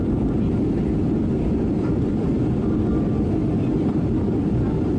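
Jet airliner cabin noise during the climb after takeoff: engines at climb thrust and rushing air, a steady, even low rumble.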